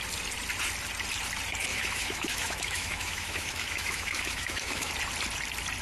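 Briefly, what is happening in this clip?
Water running from a garden hose into a shallow dog paddling pool.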